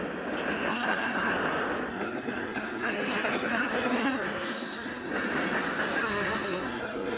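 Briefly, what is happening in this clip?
CN freight train's cars rolling past close by: a loud, steady rumble and rattle of steel wheels on rail, with a high-pitched wheel squeal that keeps coming and going.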